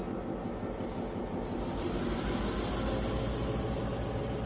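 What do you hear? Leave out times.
CF7 diesel locomotive running light past at close range, its engine rumble growing louder as it approaches and passes.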